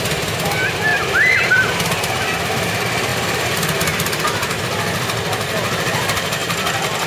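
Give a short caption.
Small engine of a child-sized antique-style ride car running steadily with a low rumble as the car drives past, with background voices.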